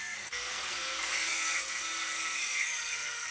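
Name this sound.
grinder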